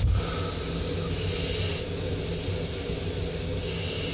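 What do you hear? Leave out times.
A steady low hum.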